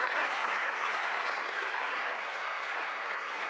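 Audience applauding: many people clapping together in a dense, steady patter that eases off slightly toward the end.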